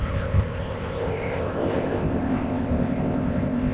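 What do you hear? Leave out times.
Radial piston engines of an FM-2 Wildcat and T-6 Texans flying by in formation.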